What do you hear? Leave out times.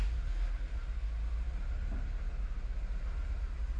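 Cold start of a turbocharged Honda B18B1 1.8-litre four-cylinder in an Acura Integra.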